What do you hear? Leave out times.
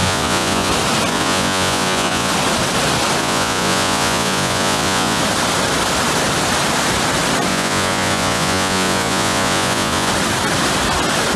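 Rushing floodwater and a waterfall in spate: a loud, steady, even rush.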